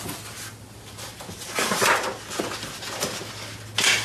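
Paper pages of a picture book being handled and turned: soft rustles about two seconds in, and a sharp page flap near the end.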